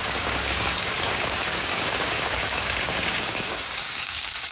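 Steady rain falling, then about three and a half seconds in it gives way to the crackling sizzle of sliced hot dogs, diced red onion and green peppers frying in a pan.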